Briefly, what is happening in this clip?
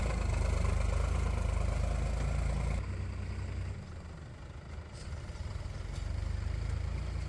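Diesel farm-tractor engines pulling loaded trailers on a dirt track, a steady low rumble.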